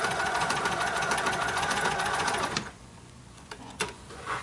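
Computerized sewing machine running steadily while sewing a blanket stitch around a quilt applique, with a rapid, even stitching rhythm; it stops suddenly a little under three seconds in. A few light clicks follow.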